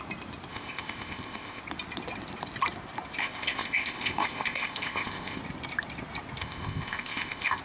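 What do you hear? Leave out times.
A thin stream of liquid poured into a hot wok, the pool in the pan bubbling and sizzling over a wood fire.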